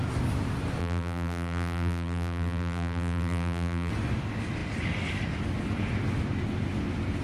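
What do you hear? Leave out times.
Double-stack container freight train rolling past: a steady, loud rumble of wheels and well cars on the rails.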